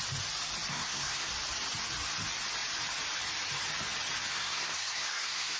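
Hot oil sizzling steadily around a whole chicken shallow-frying in a pan as its skin crisps and browns.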